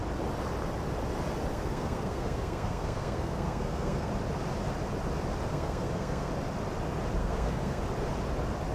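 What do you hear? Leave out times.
Steady rushing of water in the gorge below the frozen Great Falls of Paterson, mixed with wind on the microphone.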